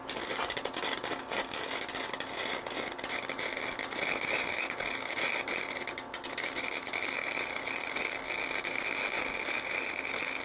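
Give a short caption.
Flux-core wire-feed welding arc on steel from a Forney Easy Weld 140 FC-i.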